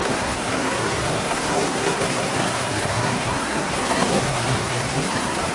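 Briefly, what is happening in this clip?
Steady, unbroken rushing of flowing water.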